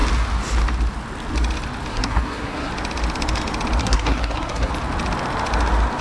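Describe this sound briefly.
Wind buffeting the microphone of a bicycle-mounted action camera while riding, in irregular low rumbling gusts, with cars passing on the road alongside and swelling and fading several times.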